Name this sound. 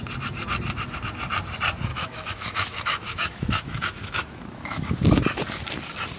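dog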